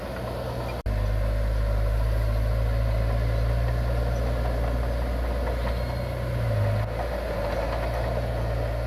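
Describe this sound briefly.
Diesel engines of heavy earthmoving machinery running under load, a steady low drone.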